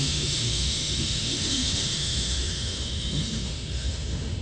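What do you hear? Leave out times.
Rain stick tipped end over end.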